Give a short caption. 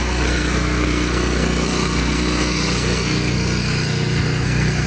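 Steady mechanical drone of a moving vehicle: a constant low hum under an even rushing noise, with no change in pace.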